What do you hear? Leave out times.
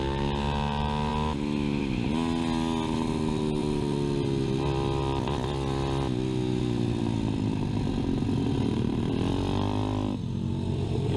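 Onboard sound of a stock 140cc pit bike's single-cylinder four-stroke engine at racing speed, revving up and dropping back again and again through gear changes and corners.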